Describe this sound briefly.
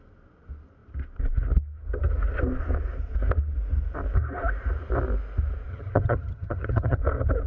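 Water sloshing and splashing against a surfboard-mounted GoPro Hero 3 as the board is pushed into the shallows and paddled, with a heavy low rumble of water buffeting the housing.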